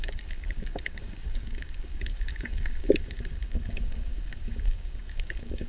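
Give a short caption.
Underwater sound on a shallow coral reef: a steady low rumble of moving water with scattered sharp clicks and crackles throughout.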